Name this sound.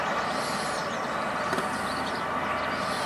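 road traffic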